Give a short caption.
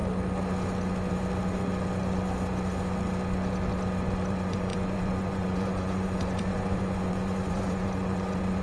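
Steady electrical hum with a constant background hiss, the noise floor of the recording, broken by a few faint clicks.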